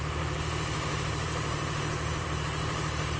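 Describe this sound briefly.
A boat's engine running steadily, a loud, even low drone with no change in speed.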